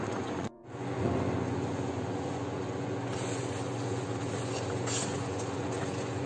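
Steady low hum with a light hiss from an induction cooktop heating a steel pan of simmering plum jam. The sound cuts out briefly about half a second in.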